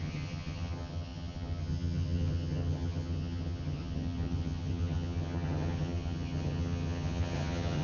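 Inside a moving intercity bus: a steady low rumble of engine and road noise with an engine hum underneath.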